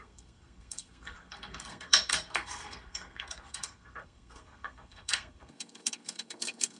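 Small metal screws and a metal brake caliper adapter handled by hand: scattered light metallic clicks and taps. A quicker run of clicks comes near the end.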